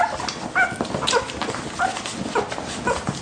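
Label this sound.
puppy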